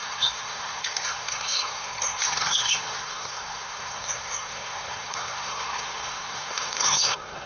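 Small songbirds at a feeder giving short, high chirps and chip calls, scattered and faint, with a few sharp clicks and a brief flurry of clicks and chirps about seven seconds in.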